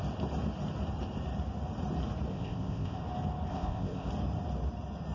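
Interior of a BYD K9M battery-electric bus on the move: steady road and tyre rumble, with a faint electric drive-motor whine coming in about halfway through.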